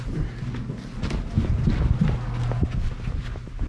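Footsteps while walking, with irregular low thumps, rustling and a few sharp clicks as clothing rubs and knocks against a belt-mounted action camera.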